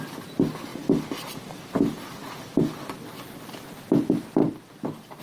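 Marker pen writing on a whiteboard: about a dozen short, irregular strokes as letters are written out, a quick run of them about four seconds in.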